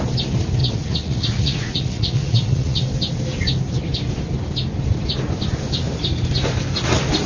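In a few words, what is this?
bird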